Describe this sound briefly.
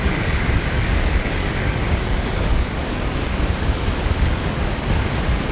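Wind buffeting the microphone over the steady wash of small waves breaking on a shingle beach.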